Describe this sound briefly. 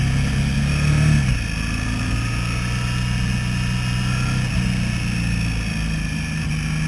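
Motorcycle engine pulling uphill, its pitch climbing through each gear and dropping back at the shifts, over a steady rush of riding noise.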